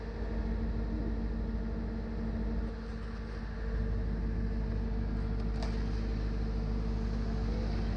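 Diesel engines of a concrete mixer truck and a Schwing trailer concrete pump running steadily, a constant engine hum with low rumble. The loudness dips briefly about three seconds in.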